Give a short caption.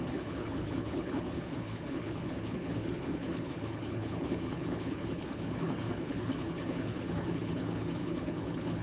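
A machine or engine running steadily with an unchanging low hum.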